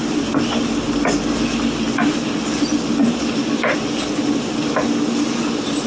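Light, irregular clicks and taps, roughly one a second, from a pan of potatoes and vegetables in cheese sauce cooking on the stove, over a steady low hum.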